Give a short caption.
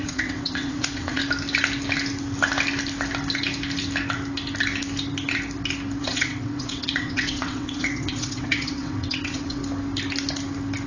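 Fennel seeds and black peppercorns sizzling in hot sesame oil in a clay pot, with a constant patter of small irregular crackles and pops as the spices temper and turn reddish-brown on gentle heat.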